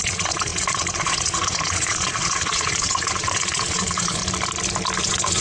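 Small rock waterfall fountain: water spilling over a stone lip and splashing into a shallow pool, a steady trickle dotted with many small irregular splashes and drips.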